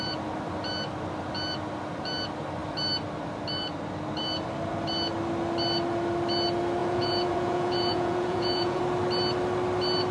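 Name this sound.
warning buzzer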